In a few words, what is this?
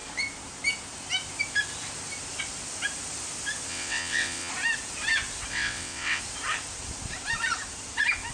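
cockatoo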